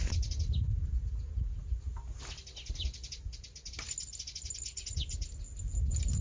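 Wind rumbling on the microphone, loudest at the start and again near the end, with a fast, high-pitched chirping trill running behind it. A thin, steady high whine joins the trill about four seconds in.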